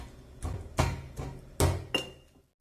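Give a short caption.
Stone pestle pounding whole coriander seeds in a stone mortar.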